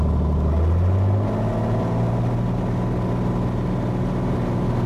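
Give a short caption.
Single-engine light aircraft's piston engine and propeller coming up to full power for the takeoff roll.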